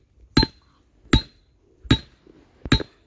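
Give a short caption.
Hammer striking the head of a steel trap stake, driving it into clay ground.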